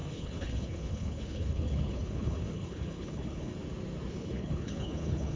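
Truck engines running nearby, a steady low rumble.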